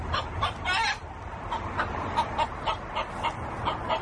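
Several chickens clucking in quick, short repeated notes, with one louder squawk about a second in.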